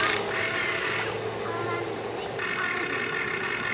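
Electric motors and gearboxes of radio-controlled construction models whining, with several steady tones that shift in pitch as they work, and a short hiss at the very start. Voices can be heard in the background.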